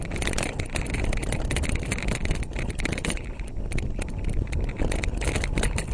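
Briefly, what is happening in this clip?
Mountain bike riding over rough, bumpy moorland ground, heard through a camera mounted on the bike or rider: a continuous rumble of tyres and wind on the microphone with frequent rattles and knocks.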